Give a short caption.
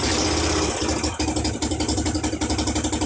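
1964 Heinkel Tourist 103 A2 scooter's single-cylinder four-stroke engine running after a full restoration, ticking over with an even firing beat.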